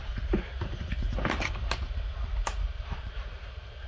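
Plastic latches on a molded SKB hardshell guitar case being snapped open: about four sharp clicks in the first three seconds.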